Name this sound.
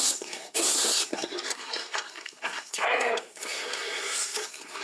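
slurping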